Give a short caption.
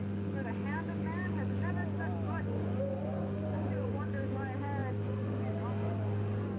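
Tour boat's motor running with a steady low hum.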